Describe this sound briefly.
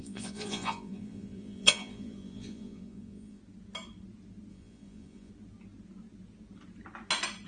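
A fork clinking and scraping against a ceramic plate in scattered clicks.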